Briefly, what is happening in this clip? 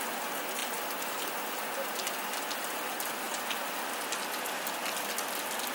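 Steady rain falling.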